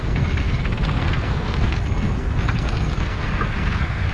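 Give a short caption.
Wind buffeting the microphone while a mountain bike descends a dirt trail at speed, with the rumble and rough crunch of its knobby tyres rolling over packed dirt and loose grit rising and falling.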